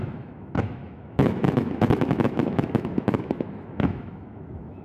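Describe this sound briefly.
Fireworks going off in rapid volleys of sharp bangs and crackling. The volleys come in waves.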